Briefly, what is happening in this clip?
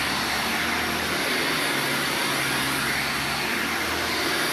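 Upright vacuum cleaner running steadily while it is pushed back and forth over carpet.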